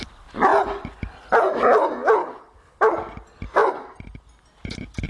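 Large mastiff-type guard dog barking behind a wire fence: about five barks in four clusters over three seconds, a pair close together in the middle, then silence from the dog near the end.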